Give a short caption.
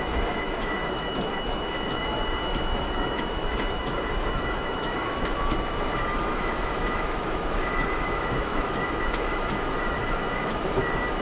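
R32 subway car running along the track, heard from inside at the front of the car: a steady loud rumble of wheels on rail with several steady high whining tones.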